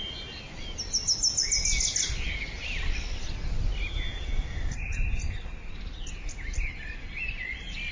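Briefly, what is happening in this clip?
Birds chirping and twittering continuously, with several rapid high trills early on, over a low rumble.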